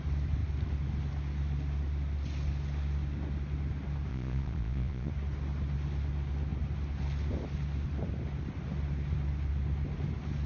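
Wind buffeting the microphone over a steady low drone from a motorboat engine, with water splashing on the hull.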